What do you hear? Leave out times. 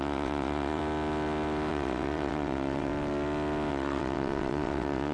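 Yamaha Mio Sporty scooter's single-cylinder four-stroke engine running at high, steady revs at speed.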